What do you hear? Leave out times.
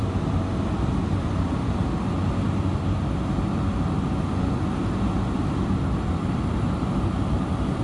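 Small propeller airplane's engine and propeller running at a steady cruise, heard from inside the cabin as a loud, even drone with a low hum.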